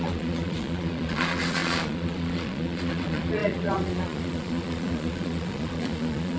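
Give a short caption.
Two dogs eating dry kibble from plates, with faint scattered crunches and clicks over a steady low hum.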